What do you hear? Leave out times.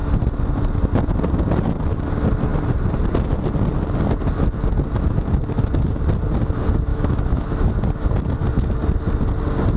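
Wind buffeting the microphone while riding a Yamaha XMAX 125 scooter, with the scooter's single-cylinder engine droning steadily underneath.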